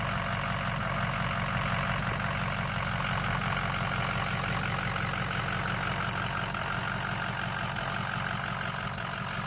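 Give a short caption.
Ford F-550 work truck's engine idling steadily, heard close up under the open hood.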